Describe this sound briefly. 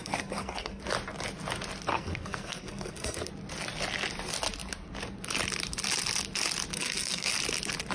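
Plastic packaging crinkling and tearing as a bubble mailer is opened and fidget toys in clear plastic bags are handled.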